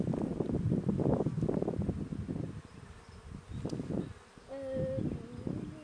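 Honeybees buzzing at an open hive as a comb frame is lifted out, with one bee humming close by at a steady pitch in the last two seconds. A loud rough rustling noise fills the first two to three seconds.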